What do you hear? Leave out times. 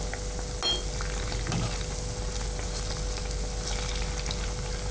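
Urad dal and taro-leaf vadas sizzling steadily in hot oil in a kadhai. A steel slotted spoon clicks against the pan several times as the vadas are turned over.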